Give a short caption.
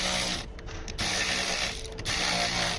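Cordless electric ratchet wrench running in repeated short bursts.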